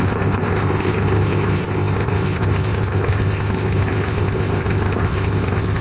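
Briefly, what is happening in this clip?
Steady rush of wind on a bike-mounted action camera's microphone during a fast downhill bicycle descent, with low rumble from the tyres and road vibration.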